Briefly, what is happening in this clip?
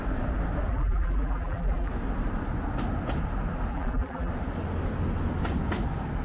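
Road traffic on a town street: cars passing, a continuous rumble of engines and tyres on the road, with a few brief clicks.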